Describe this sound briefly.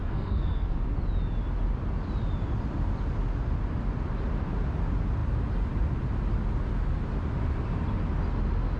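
Steady low rumble of distant city traffic.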